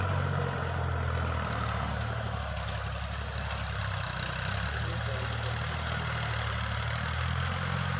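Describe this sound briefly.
Fiat 480 tractor's three-cylinder diesel engine running steadily as it pulls a tillage implement across a ploughed field, its note shifting slightly now and then.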